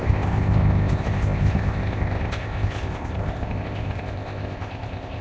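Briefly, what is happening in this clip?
Pickup truck engine running steadily as a dually pickup towing a trailer drives slowly past and away.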